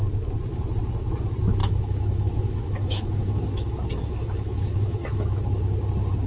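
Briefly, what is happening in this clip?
A towboat's outboard engine running at low speed under the load of a boat on a tow line, a steady low rumble with scattered light knocks and clicks.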